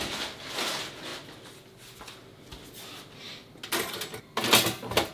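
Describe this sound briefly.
Someone handling things at a kitchen counter.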